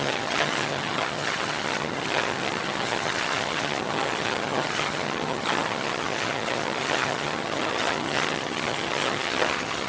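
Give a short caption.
Steady wind noise buffeting the microphone over the rush of open water around a moving boat.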